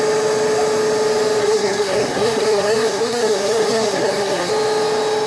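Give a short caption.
DeWalt compact router on a Piranha XL CNC running at a steady high pitch, with a shop dust collector running alongside, as the CNC carves a test piece.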